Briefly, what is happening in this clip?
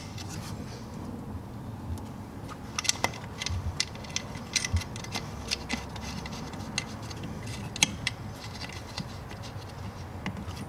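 Scattered clicks and light clinks of hands refitting hoses, clamps and connectors on a car engine's intake manifold.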